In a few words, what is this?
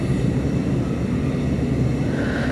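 dog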